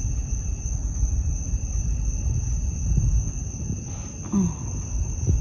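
Crickets trilling in a steady, unbroken high chorus, over a low rumbling noise on the phone microphone.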